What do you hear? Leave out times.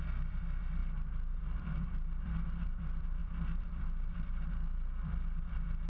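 Engine of a 4x4 off-road vehicle running steadily as it drives slowly through deep snow, heard close from the hood, with a strong low drone.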